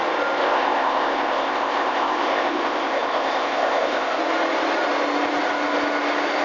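Kiha 47 diesel railcar on the move: steady engine and rail noise, with the diesel's note slowly rising in pitch.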